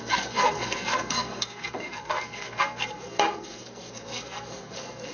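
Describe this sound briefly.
Wooden chopsticks stirring and scraping around a nonstick pot of caramelized sugar, with irregular scrapes and light taps against the pan. The sugar is being stirred off the heat as the caramel for thit kho cools.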